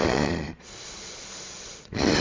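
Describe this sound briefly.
A woman breathing audibly and slowly while holding a yoga pose.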